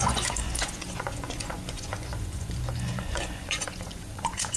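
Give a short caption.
Small clicks, taps and wet handling noises as fingers pick at wet silicone and rubber gasket samples on a stainless steel plate.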